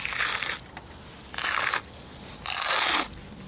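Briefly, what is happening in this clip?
A knife cutting through crisp raw vegetables.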